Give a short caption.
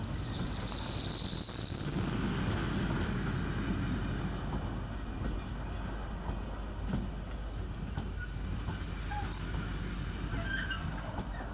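Freight train's open box wagons rolling past close by, with a continuous wheel rumble and clatter.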